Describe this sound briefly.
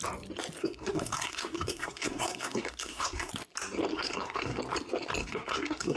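Close-miked eating of black-bean-sauce ramen noodles and green onion kimchi.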